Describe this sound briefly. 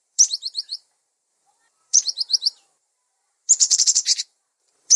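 Cinereous tit singing.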